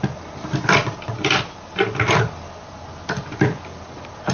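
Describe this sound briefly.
Plastic K'nex pieces clicking and snapping as they are fitted together by hand, with light handling rattles between.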